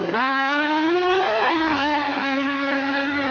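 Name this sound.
motorcycle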